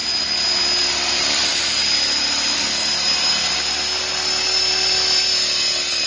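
Blade 400 electric RC helicopter running close to the ground as it comes in and sets down: a steady high whine from the motor and spinning rotor, dipping slightly in pitch near the end.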